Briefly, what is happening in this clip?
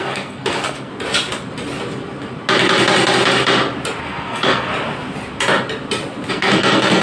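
Two metal spatulas chopping rapidly against the frozen steel pan of a rolled ice cream machine as the ice cream base is chopped up while it freezes. Lighter taps and scrapes come first.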